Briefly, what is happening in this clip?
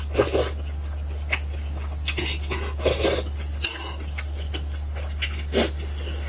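Close-up eating sounds: slurps of soup from a metal spoon.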